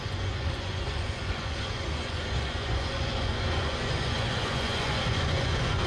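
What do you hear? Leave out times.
Small steam tank locomotive approaching along the platform road, a low rumble that grows steadily louder as it draws near.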